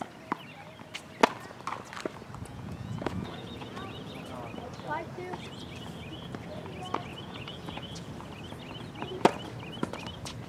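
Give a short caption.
Tennis balls struck by rackets and bouncing on a hard court during a rally.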